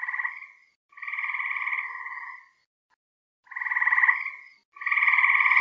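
A frog calling four times, each call a pulsed croak about a second long. Near the end a steady outdoor hiss of background noise comes in.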